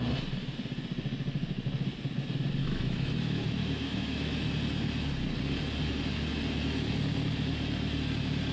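Maxshine dual-action (random orbital) polisher running with its pad pressed flat against window glass: a steady electric-motor hum with the buzz of the orbiting pad. It dips briefly at the start, then runs a little louder from about two and a half seconds in.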